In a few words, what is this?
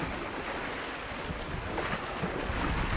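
wind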